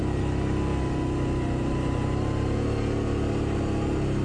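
Can-Am Outlander ATV engine running steadily as the machine is ridden along a dirt road, with an even, unchanging engine note.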